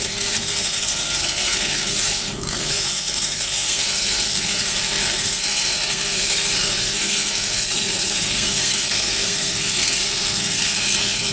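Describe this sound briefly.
A hand-held turning tool cutting a long laminated mahogany post as it spins on a lathe: a steady, loud hiss of the cut over the lathe motor's even hum.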